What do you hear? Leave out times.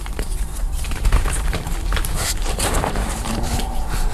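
Reformed gym chalk discs being crushed and crumbled by hand over loose chalk powder: a run of small crunches and snaps.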